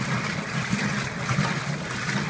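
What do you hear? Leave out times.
Old Magic Chef top-load washing machine agitating: water and clothes sloshing around the agitator over a steady low hum.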